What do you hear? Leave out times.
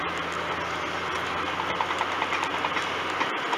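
Steady road and engine noise heard from inside a car cruising on a highway.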